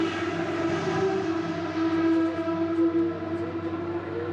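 Ferrari 333 SP's 4.0-litre V12 idling at a steady, even note while warming up, heard close behind its exhaust pipes.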